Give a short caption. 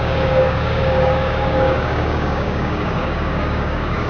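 John Deere utility tractor's diesel engine running steadily, heard from the operator's seat.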